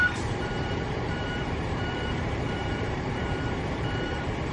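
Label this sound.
reversing alarm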